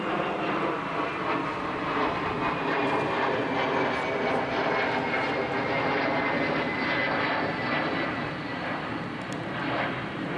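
An aircraft engine drones steadily overhead, its pitch slowly falling as it passes.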